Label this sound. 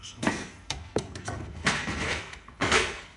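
device handling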